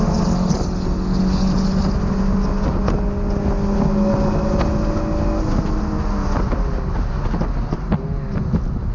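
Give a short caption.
Honda S2000's four-cylinder engine heard from inside the open-top cabin on track, with wind rush.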